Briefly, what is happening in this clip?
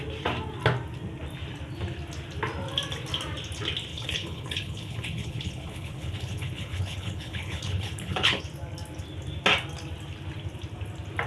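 Tap water running into a metal sink as raw pork is washed by hand, with a few sharp knocks and clatters now and then.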